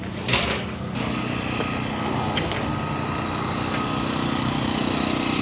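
A motor vehicle's engine running steadily, its sound strengthening about half a second in and slowly growing louder, with a brief burst of noise just before.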